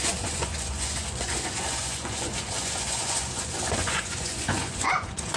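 Plastic packaging of a set of coloring pens rustling and crinkling as it is handled, with a few sharper clicks and crackles near the end.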